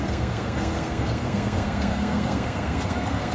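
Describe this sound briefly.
Combine harvester's diesel engine running steadily as the machine pulls away, a deep even hum with light ticking over it.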